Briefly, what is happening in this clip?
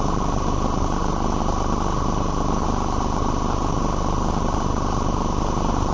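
A steady, unchanging machine hum with a constant high whine over it, no starts or stops.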